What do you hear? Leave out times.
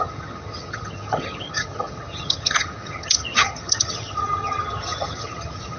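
Dry grass stems and twigs crackling and snapping irregularly as someone pushes on foot through dry scrub.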